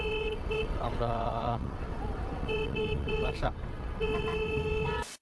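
Vehicle horns honking in traffic: a run of short toots near the start, four more around the middle, then one long blast, over the steady road and wind noise of a moving motorcycle. Near the end the sound cuts out briefly, then a burst of loud rushing noise follows.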